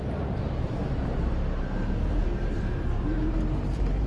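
Busy city street ambience: a steady low traffic rumble, with faint pitched sounds in the second half.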